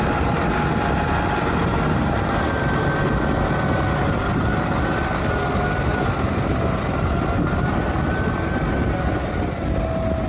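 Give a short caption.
Kubota M6040 SU tractor's diesel engine running under load while its rear rotary tiller churns wet paddy mud. The sound is rough and noisy.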